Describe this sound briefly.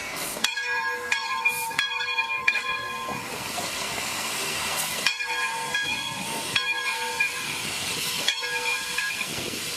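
Steam 0-6-0 locomotive getting under way: steam hissing from the open cylinder cocks.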